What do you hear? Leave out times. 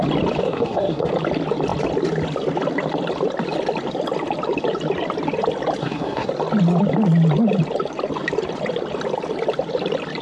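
Meltwater runoff running and trickling under a crust of stream ice: a steady watery rush with many small drips and splashes.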